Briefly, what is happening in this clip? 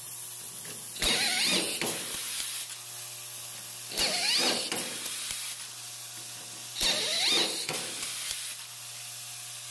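Pneumatic pistol-grip screwdriver fed by an automatic screw feeder.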